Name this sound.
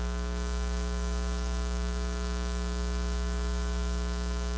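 mains hum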